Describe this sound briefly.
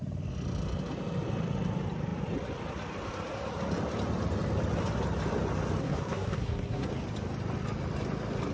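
Engine of an open off-road buggy running under way.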